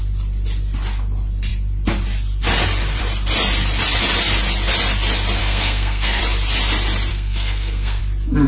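Thin plastic bag crinkling and rustling as hands rummage in it, in irregular surges for a few seconds, starting about two and a half seconds in.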